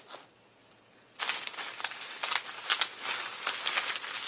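Paper crinkling and rustling as a package is unpacked by hand: a short rustle, a pause of about a second, then continuous crackly crinkling.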